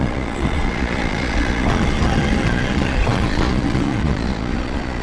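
A Hankai Tramway streetcar, car 607, rumbling past close by. Its wheels clack over the rails five times in quick succession around the middle.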